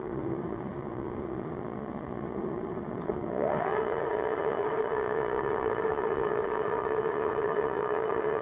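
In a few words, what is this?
machine tool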